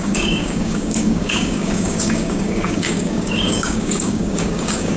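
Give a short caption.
Two people eating with their fingers: soft chewing and wet mouth sounds with scattered small clicks, over a low steady background hum.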